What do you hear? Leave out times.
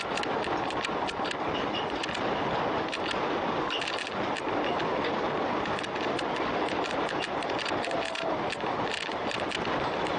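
Indian Railways passenger coaches running at speed, heard from an open coach doorway: a steady loud rumble and rush of wheels on the track.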